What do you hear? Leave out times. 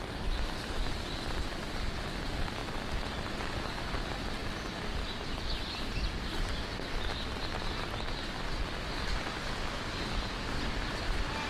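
Steady rain falling on a wet city street.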